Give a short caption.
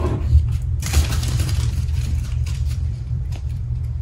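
Soft rustling and handling noises.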